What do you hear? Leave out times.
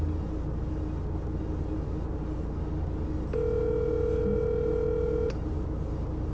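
Telephone ringback tone of an outgoing call that is still waiting to be answered: a steady two-note ring heard from the phone held to the ear.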